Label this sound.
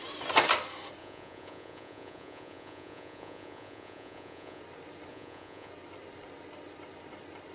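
disk duplicator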